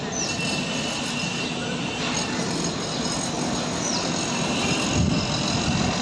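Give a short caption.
Steady mechanical rumble and hiss.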